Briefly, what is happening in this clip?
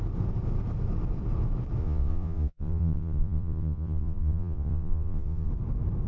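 Steady rumble of a car driving on a highway, heard from inside the cabin.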